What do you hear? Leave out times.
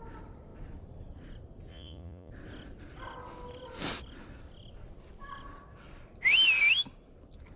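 A pack of deer hounds baying in the distance, several voices overlapping in bursts, over a steady high insect buzz.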